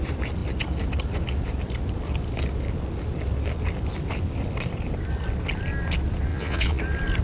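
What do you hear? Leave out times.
Close-miked chewing and biting of grilled Thai fermented pork sausage: wet, crackly mouth sounds.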